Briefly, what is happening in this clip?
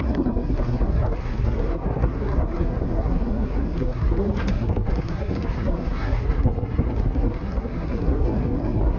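Enduro dirt bike's engine running on a trail ride, buried in heavy wind buffeting on the microphone.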